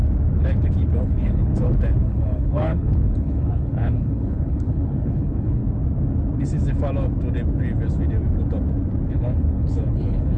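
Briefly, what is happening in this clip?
Steady low rumble of a car on the move, heard from inside the cabin, with bits of talking over it.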